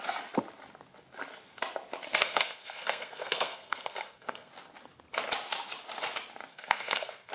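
Paper instruction leaflet and cardboard packaging being handled: irregular rustling and crinkling as the folded paper is pulled from the box and unfolded, with a short lull about four and a half seconds in.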